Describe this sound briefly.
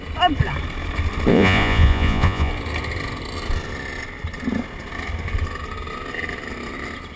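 Two-stroke 125 cc dirt bike engines running at low revs.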